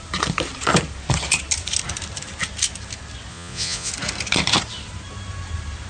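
Handling noise from a paper packaging card and a small plastic spool of Clapton wire: light rustles and clicks, with two sharper knocks about half a second in and about four seconds in.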